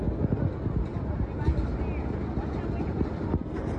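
Busy city street ambience: indistinct chatter from a crowd of pedestrians over the steady noise of traffic, with scattered small knocks and footsteps.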